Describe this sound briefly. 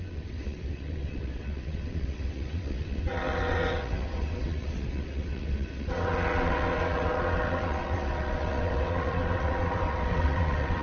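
Freight locomotive air horn sounding the grade-crossing signal: long, long, short, long. Under it, the steady rumble and clickety-clack of loaded coal hopper cars rolling past.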